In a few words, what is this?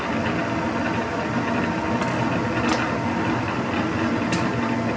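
metal lathe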